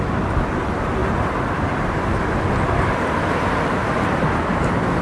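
Steady city-street ambience with road traffic and a low, even rumble.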